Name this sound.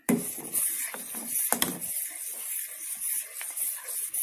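spoon stirring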